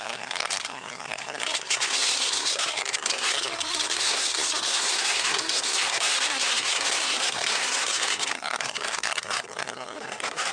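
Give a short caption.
Motorcycle engine accelerating through the gears.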